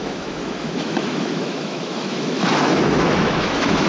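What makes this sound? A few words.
waves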